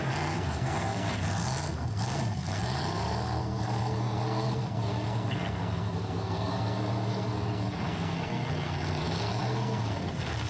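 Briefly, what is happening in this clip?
Truck engines revving hard in a demolition derby.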